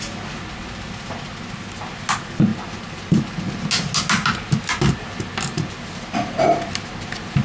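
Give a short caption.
Plastic opening pick prying along the seam of a smartphone's plastic back cover.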